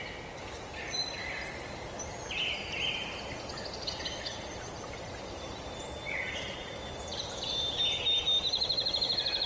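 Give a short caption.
Eastern meadowlark calling: scattered short slurred and buzzy notes.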